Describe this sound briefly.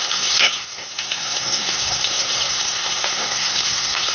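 Chopped onions sizzling and crackling in hot coconut oil in a kadai.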